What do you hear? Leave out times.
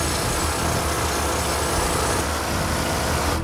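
Hand-held pneumatic rock drill boring into heavily reinforced concrete, running steadily and loudly.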